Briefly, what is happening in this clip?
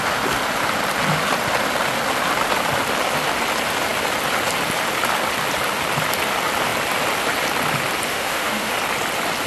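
Steady rain with muddy runoff water running down a dirt channel.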